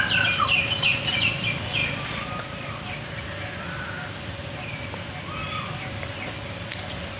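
Birds calling in short chirps, busiest in the first two seconds and then sparser, with a single sharp click near the end.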